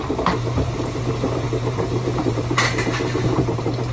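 Cheesy pasta sauce simmering and bubbling in a pan on the stove, with two light clinks of a utensil against the pan, about half a second in and near three seconds, over a steady low hum.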